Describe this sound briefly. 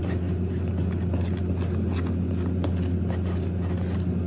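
A hand kneading and squeezing sticky, wet pizza dough in a plastic bowl, with irregular squelching and slapping sounds, over a steady low hum.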